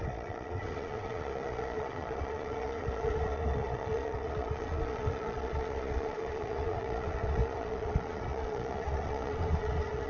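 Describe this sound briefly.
A pickup truck's engine idling steadily, a held hum over an uneven low rumble.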